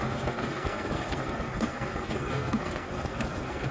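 A pot of vegetable soup simmering with a steady bubbling hiss, with two or three light clicks of a metal spatula against the aluminium pot.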